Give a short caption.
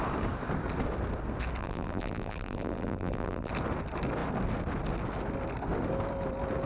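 Wind rushing over a handlebar-mounted camera's microphone on a moving road bike, with steady tyre and road noise and small rattles from the bike.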